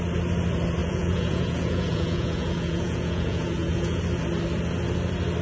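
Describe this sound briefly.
Heavy diesel engine of a bulldozer running at a steady speed, a constant drone with no revving.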